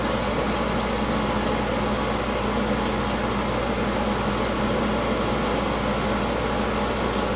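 Steady mechanical room hum with a low drone, like a running fan, and a few faint, sharp high ticks scattered through it.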